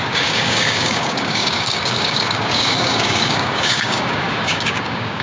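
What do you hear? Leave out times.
Small clicks, clatters and rattles of camping cookware and gear being handled while coffee is made.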